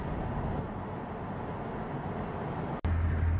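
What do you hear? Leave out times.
Road noise from inside a car driving on a highway: steady tyre and engine noise.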